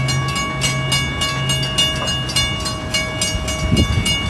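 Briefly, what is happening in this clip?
Grade-crossing warning bell ringing steadily while an LIRR DE30AC diesel locomotive approaches.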